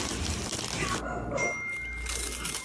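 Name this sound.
snack bag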